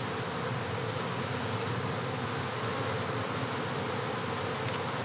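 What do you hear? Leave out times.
Steady hum of a great many honeybees in flight, a colony whose comb has just been cut out, with the displaced workers circling back to where their hive hung.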